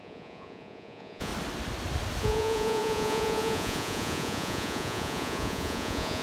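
Sea surf and wind noise on an outdoor microphone, cutting in suddenly after a faint hiss about one and a half seconds in. About a second later a steady, flat-pitched tone is held for a little over a second over the noise.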